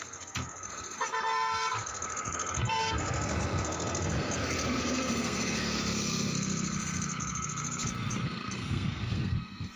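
A vehicle horn sounds twice, a held toot about a second in and a short one about three seconds in. Then a heavily overloaded goods truck's engine and tyres rumble as it pulls off and moves slowly past on a steep uphill grade.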